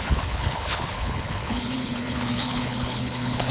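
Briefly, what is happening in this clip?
Freightliner M2106 garbage truck's diesel engine held at a steady raised speed, driving the hydraulics of the Heil Durapack 5000 rear loader as the packer runs its cycle on a hopper of recycling.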